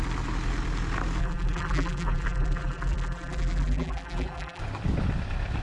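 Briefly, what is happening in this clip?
Small van's engine running as it tows a boat trailer across a gravel lot, growing louder as it approaches.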